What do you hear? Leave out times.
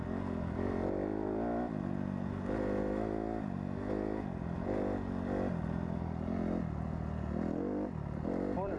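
A 2018 Honda CRF250R, a single-cylinder four-stroke motocross bike, being ridden hard on a dirt track. The engine revs up and falls back again and again as the throttle is opened and shut through the jumps and corners.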